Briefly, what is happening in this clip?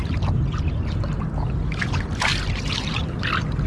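Water splashing in short bursts, several times, as a hooked musky thrashes at the surface beside a kayak, over a steady low rumble.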